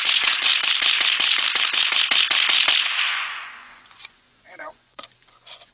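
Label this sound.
rifle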